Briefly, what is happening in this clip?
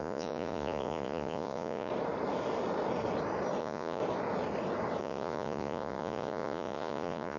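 Hose-fed gas torch burning with a steady roar as its flame is played over carved wood to scorch the surface during finishing.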